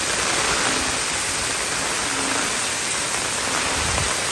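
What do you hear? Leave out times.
Typhoon rain falling steadily as a dense hiss.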